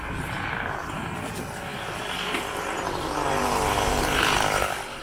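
An engine passing by, swelling to its loudest about four seconds in and then fading, over the low rumble of wind on the microphone of a moving bicycle.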